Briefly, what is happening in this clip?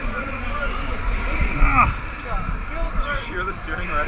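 Indistinct voices of people nearby over a steady low rumble.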